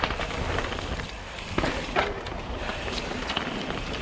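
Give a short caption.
Mountain bike, an Intense Recluse, descending a rough dirt and gravel trail: tyres rumbling and crunching over the ground with frequent clatters as the bike rattles over bumps and stones, and wind buffeting the helmet camera's microphone.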